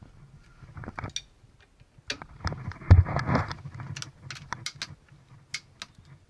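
Scattered clicks and knocks, with a rustling scrape about two and a half seconds in, from a hand handling the control lever and fittings inside a Yanmar tractor cab.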